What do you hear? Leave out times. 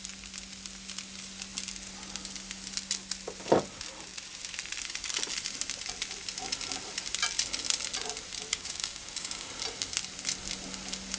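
Thin pancake batter sizzling in a hot frying pan, the crackle growing gradually louder, over a steady low hum.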